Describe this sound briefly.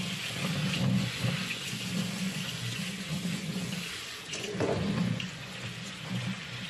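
Kitchen faucet's pull-down sprayer running a steady stream of cold water onto rice in a fine-mesh strainer, the water pouring through into a stainless steel sink: rinsing the starch off the rice.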